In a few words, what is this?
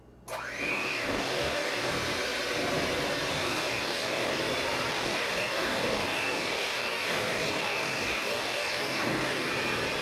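hand mixer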